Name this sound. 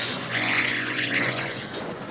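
motorcycle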